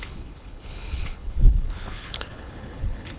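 A few faint clicks and a soft low thump about one and a half seconds in, from a handheld battery tester being held and handled while it runs its test.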